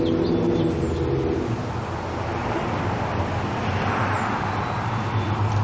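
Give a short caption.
Electric chainsaw chain sharpener (Harbor Freight Chicago Electric) running with a steady motor hum.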